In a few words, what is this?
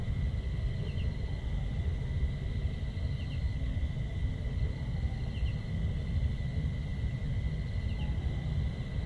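insects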